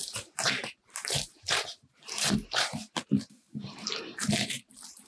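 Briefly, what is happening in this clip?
Bread dough being kneaded by hand on a work mat, with butter being worked into it.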